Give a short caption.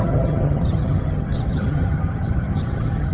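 CSX ES44AH locomotive's five-chime K5L air horn finishing a horn salute.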